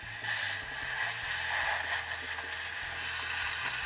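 Thermal Dynamics Cutmaster 42 plasma cutter striking its arc about half a second in, then cutting steel with a loud steady hiss.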